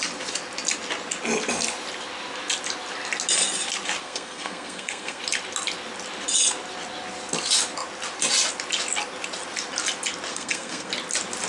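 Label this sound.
cutlery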